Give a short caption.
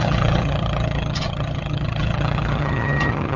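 Miniature tractor running with a steady low engine-like hum, while a reversing alarm gives two clean high beeps.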